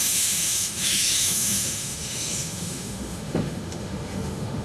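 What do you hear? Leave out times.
Blanc-Misseron 020+020 Mallet steam tank locomotive hissing loudly as steam blows from its cylinder drain cocks while it moves off slowly.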